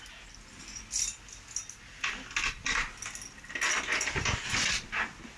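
A handful of light clicks and knocks, scattered and close together between about a half and four and a half seconds in, over faint room noise.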